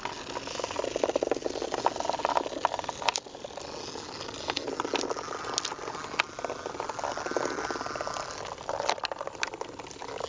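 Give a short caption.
Several Hexbug vibrating robot bugs buzzing and rattling across a plastic bin floor and against wooden blocks.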